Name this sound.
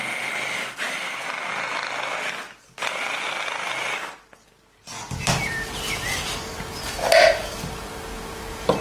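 food chopper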